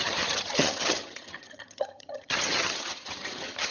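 Packaging being crinkled and torn open by hand: a rustling crackle for about a second, a lull with a few small sounds, then more crinkling from about two and a half seconds in.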